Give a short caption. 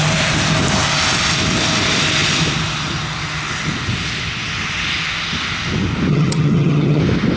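Short SC7 Skyvan's twin Garrett TPE331 turboprops at takeoff power, a steady low propeller tone that fades as the aircraft runs away down the strip and lifts off.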